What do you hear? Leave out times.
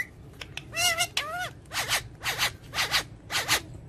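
Rose-ringed parakeets (Indian ringnecks) calling: short whistled chirps.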